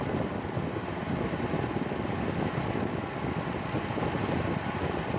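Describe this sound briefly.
Mitsubishi Lancer's four-cylinder gasoline engine idling steadily, with the electric auxiliary radiator fan running alongside it.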